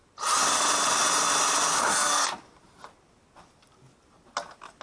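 Cordless drill running at speed for about two seconds, boring a hole through a thin white panel, then stopping abruptly. A few light clicks and knocks follow.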